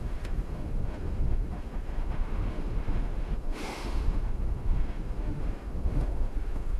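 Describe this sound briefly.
Strong mountain wind buffeting the camera's microphone: a steady low rumble that swells and dips with the gusts.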